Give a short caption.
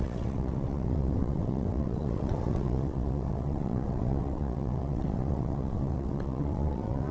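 Deep, steady roar of strong wind in the field audio of a large tornado, a dense low rumble with no breaks.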